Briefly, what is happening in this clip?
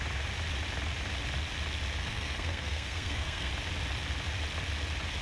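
NASCAR stock car's V8 running at speed, buried in the rush of wind over a roof-mounted GoPro: a loud, steady roar in which the lift off the gas for the corners can hardly be heard.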